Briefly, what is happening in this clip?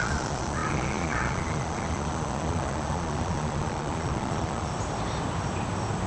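Fish crow calling: several groups of short, quick caws spread through the stretch.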